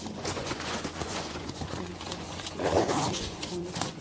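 Rustling and crinkling of paper banknotes being handled and counted, with a run of small crackles and ticks and a louder muffled rustle about three seconds in.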